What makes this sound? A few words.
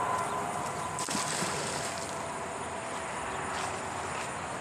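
magnet splash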